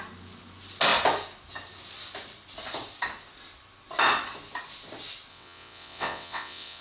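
Wooden rungs of a rope ladder clacking and knocking against a wall as a person pulls on it and hangs from it: two loud knocks about three seconds apart, with lighter taps and clacks between.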